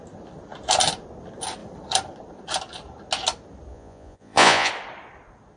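A handful of sharp clicks at irregular intervals while the rifle scope's turret is worked by hand, then a single loud gunshot a little under four and a half seconds in, its report fading over about a second.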